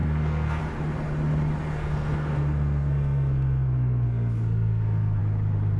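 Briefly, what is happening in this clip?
Road vehicle's engine and road noise heard from inside the cabin.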